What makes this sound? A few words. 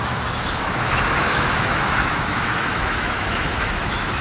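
freight train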